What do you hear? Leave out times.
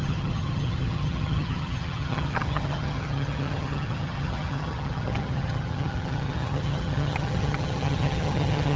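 Car engine idling steadily: a low rumble with a faint steady hum above it.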